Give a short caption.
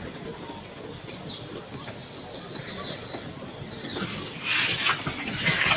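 A steady, high-pitched insect drone.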